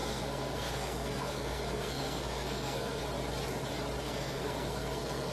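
Steady low mechanical hum, like a kitchen fan or appliance, with faint soft stirring of shredded cabbage in a frying pan by a wooden spatula.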